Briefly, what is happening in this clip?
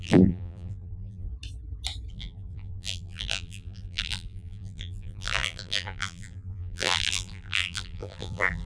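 Plastic packaging crinkling and rustling in short, scattered bursts as a TV's bagged accessories are handled, including a remote control in its plastic sleeve and small parts bags.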